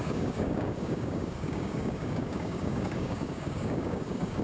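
Tractor running steadily as it tows a boat trailer, with wind buffeting the microphone.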